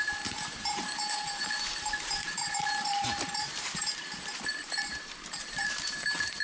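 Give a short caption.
Bells on a herd of goats ringing on and off as the animals jostle, over scattered clicks of hooves and loose stones.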